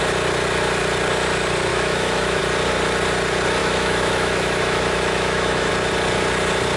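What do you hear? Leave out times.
Gas engine of a pressure washer running steadily.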